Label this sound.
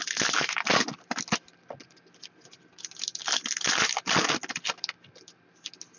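card pack wrapper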